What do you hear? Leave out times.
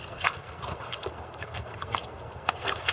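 Water splashing and sloshing in a shallow plastic paddling pool as a Staffordshire Bull Terrier wades and paws at it. Uneven splashes come throughout.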